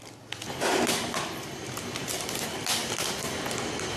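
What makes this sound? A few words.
packing tape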